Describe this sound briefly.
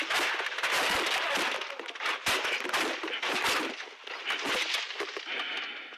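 A rally car crashing off the road and tumbling, heard from inside the cabin: a rapid, loud clatter of hard impacts and crunching bodywork as the windscreen shatters.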